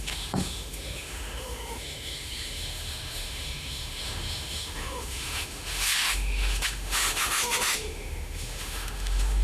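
A single sharp click just under half a second in over faint background. About five and a half seconds in comes a run of short scraping rustles lasting about two seconds.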